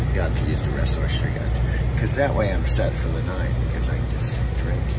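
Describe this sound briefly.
Semi-truck's diesel engine running with a steady low rumble, heard inside the cab, with indistinct voice sounds over it a few times.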